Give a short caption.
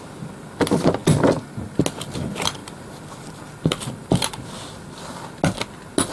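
A hand brayer rolling through tacky paint on a fabric panel, with crackly, tearing sticking sounds. The fabric crinkles as it is shifted, and scattered sharp clicks and taps come through.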